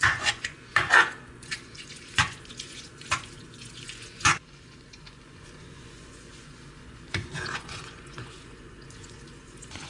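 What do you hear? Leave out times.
A spatula knocking and scraping against an enamelled cast-iron pot while mashing blocks of wet tofu.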